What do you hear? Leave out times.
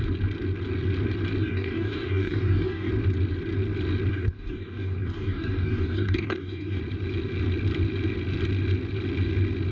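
Steady rushing noise of a road bike being ridden at speed: wind buffeting a handlebar-mounted camera's microphone over the tyres' rumble on the road, with a few brief dips.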